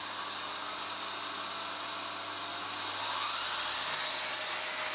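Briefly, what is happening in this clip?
Hoover Performer bagged cylinder vacuum cleaner running on its minimum setting, with an air-driven turbo brush on a carpet mat. The brush's turbine whine rises and falls again and again as the brush is pushed back and forth.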